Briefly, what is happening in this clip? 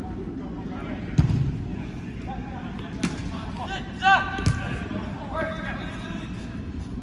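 Indoor soccer game: players shouting calls to each other while the ball is kicked now and then, with about half a dozen sharp thuds of foot on ball, over the steady hum of a large indoor hall.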